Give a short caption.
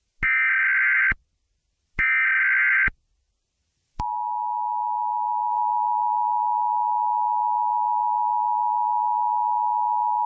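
Emergency Alert System tones.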